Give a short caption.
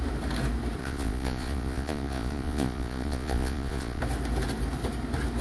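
Plastic toy parts being handled: scattered light clicks and knocks over a steady low hum.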